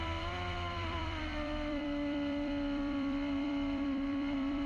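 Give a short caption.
Racing motorcycle engine heard from onboard at full throttle.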